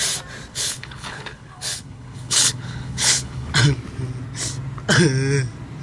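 A man sobbing: sharp noisy breaths and sniffs over and over, with a short wavering cry about four and a half seconds in.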